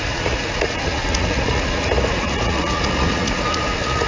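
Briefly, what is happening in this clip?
Steady low rumble of a small, slow-moving vehicle rolling along a concrete sidewalk, heard from a camera mounted on it, with a few brief knocks over bumps.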